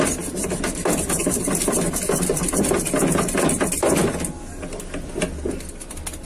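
Wire balloon whisk beating thick cake batter by hand in a plastic bowl: a fast, dense run of clicking strokes with a few sharper knocks, easing off about four and a half seconds in.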